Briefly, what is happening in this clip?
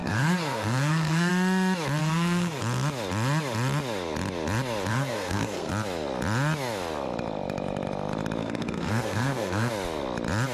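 Top-handle chainsaw revved in many short bursts that rise and fall back to idle.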